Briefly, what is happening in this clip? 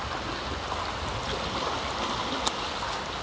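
Sea waves washing against a rocky cliff.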